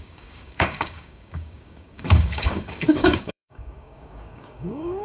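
A few soft knocks, then a cat's single long, drawn-out meow starting about five seconds in, rising in pitch and then slowly falling.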